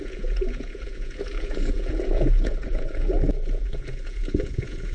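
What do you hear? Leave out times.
Muffled underwater sound of water moving and churning around a diver, with a low rumble.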